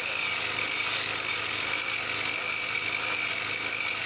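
Abrasive disc rail cutter grinding through a steel railway rail, a steady whine from disc on steel over the machine's low hum.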